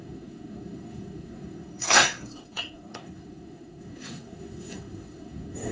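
A kitchen utensil knocks once, sharp and loud, about two seconds in, followed by a few faint clicks and a softer knock near the end, over a faint steady low hum.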